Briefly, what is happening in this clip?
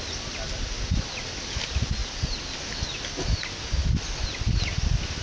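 Birds chirping.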